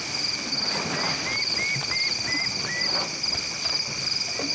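Night chorus of insects: a high chirping pulsing just under twice a second over a steady buzz. A short rising call repeats about six times in quick succession from about half a second in.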